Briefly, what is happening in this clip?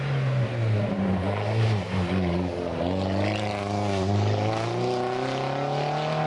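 Mini Cooper JCW race car's engine revving hard on a hillclimb, its pitch climbing and falling again and again as it shifts gears and lifts for the bends, loudest as it passes close.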